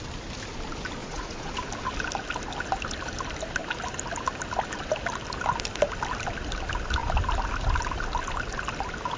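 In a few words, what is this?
rain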